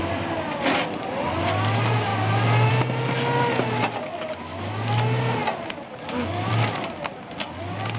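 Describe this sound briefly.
Amtrac (amphibious assault vehicle) engine revving up and down as the vehicle drives.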